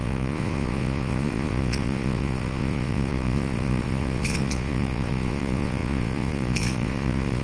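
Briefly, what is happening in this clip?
Steady low room hum with a few soft, widely spaced clicks from a spoon as sweet chutney is spooned over the tikkis.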